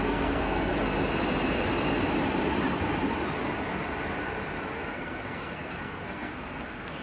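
GWR Hitachi Intercity Express Train running past on the platform line and pulling away, its rumble fading steadily. A couple of light clicks sound partway through.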